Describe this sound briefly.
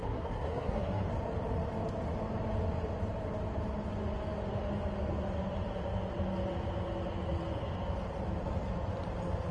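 Mitsubishi Crystal Mover rubber-tyred automated people mover running through a tunnel, heard from inside the car.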